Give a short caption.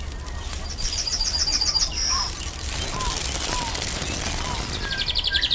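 Birds chirping.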